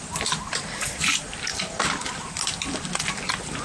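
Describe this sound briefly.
Cooked hermit crabs being cracked open and picked apart by hand and crunched between teeth: an irregular run of sharp clicks and cracks.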